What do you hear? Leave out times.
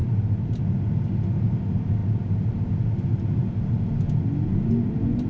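John Deere S790 combine driving at road speed, heard inside the cab: a steady low drone of engine and road noise.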